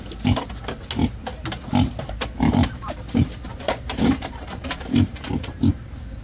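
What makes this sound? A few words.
pig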